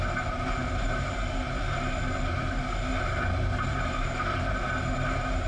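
Sawmill production line running: motors, chain conveyors and rollers carrying boards, a steady machine din with a constant low hum.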